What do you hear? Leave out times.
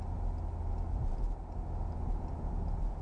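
Ford KA+ 1.2-litre four-cylinder petrol engine running while the car is driven, with a steady low rumble of engine and road noise heard from inside the cabin. The engine note shifts a few times.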